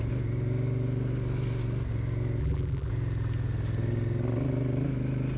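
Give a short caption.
Honda Africa Twin parallel-twin motorcycle engine running steadily while the bike is ridden off-road.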